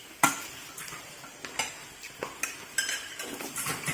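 A spoon clinking and tapping against a ceramic bowl of noodle soup while eating: one sharp clink about half a second in, then a run of lighter taps.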